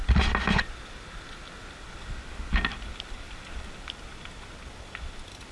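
Bike rolling down a gravel trail: a steady low rumble of tyres on gravel, with a quick cluster of rattling knocks about half a second to half a second in and a single sharp knock about two and a half seconds in as the bike goes over bumps.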